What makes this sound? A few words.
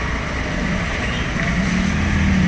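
motorcycle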